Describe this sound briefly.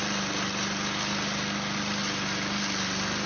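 Walk-behind rotary lawn mower's 140cc Tillotson single-cylinder four-stroke engine running under load as its blade cuts tall, thick grass, holding a steady pitch without bogging down.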